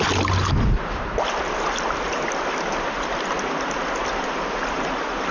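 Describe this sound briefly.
Water lapping and trickling against a kayak's hull as it drifts on a river.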